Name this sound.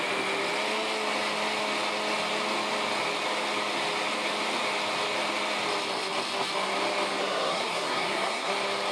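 blender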